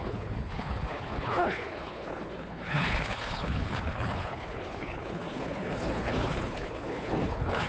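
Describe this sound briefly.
Wind buffeting the microphone and sea water rushing and splashing along the hull of a sailboat under way.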